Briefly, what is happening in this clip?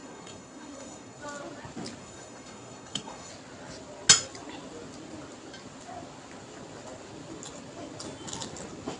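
Eating by hand from a stainless steel plate: fingers working rice and curry on the metal with scattered sharp clinks.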